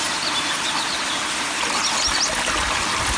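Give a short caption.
Small mountain stream running over rocks, a steady rush of water.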